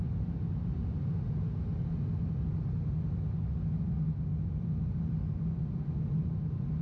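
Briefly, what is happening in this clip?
Steady, loud low drone of an ATR 72's turboprop engine and propeller as heard inside the passenger cabin on approach, a deep hum with no breaks or changes.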